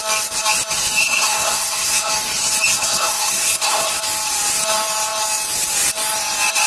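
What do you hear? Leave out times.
Wood lathe turning a wood blank while a flat steel chisel cuts its surface: a steady hiss of the cut with a constant hum from the lathe running and scattered light ticks of the tool on the spinning wood.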